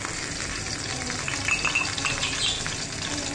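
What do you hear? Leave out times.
Chicken leg quarter frying in ghee in a frying pan: a steady sizzle with many small crackles and spits.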